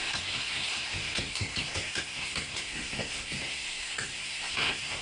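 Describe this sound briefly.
Potatoes and onion sizzling steadily in an oiled frying pan, with scattered sharp clicks of a fork against a ceramic bowl as eggs are beaten.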